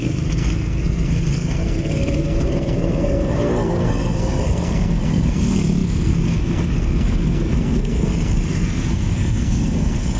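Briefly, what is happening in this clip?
Steady low rumble of a car driving through city traffic, heard from inside the cabin: engine and road noise.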